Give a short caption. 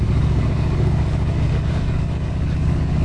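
Stage 1 2020 Harley-Davidson Street Bob's Milwaukee-Eight 107 V-twin running steadily under way, a dense, even beat of firing pulses.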